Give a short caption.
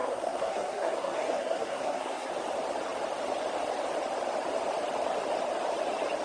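Steady, even rushing of the Olifants River's flowing water.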